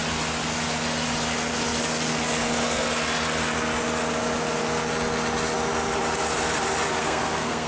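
Pulse MIG welding on steel bumper tubing: a steady hissing crackle over a constant machine hum.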